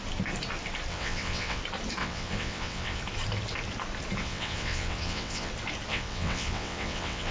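A cat eating from a bowl: very faint, irregular wet clicks of licking and chewing, several a second.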